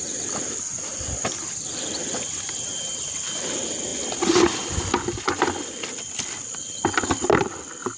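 Steady high-pitched drone of forest insects. From about halfway through, a cluster of sharp crunches and knocks from footsteps and rustling through leafy undergrowth.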